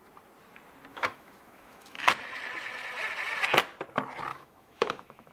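DeWalt 20V cordless impact driver running for about a second and a half as it drives a screw into a sheet-metal printer pan, its motor whine steady then ending with a sharp click as the screw seats. Scattered clicks and knocks of the screw and panel being handled come before and after.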